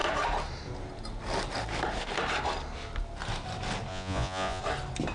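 A knife working through food on a wooden cutting board: a series of irregular rasping, sawing strokes, with a louder knock on the board near the end.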